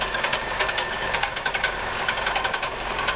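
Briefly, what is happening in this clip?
Farm tractor's diesel engine running steadily under load as it pulls a mini cable plough through the soil, laying fibre duct, with a dense, rapid rattling throughout.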